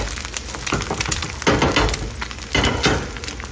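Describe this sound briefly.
Eggs frying in hot oil in a carbon steel pan.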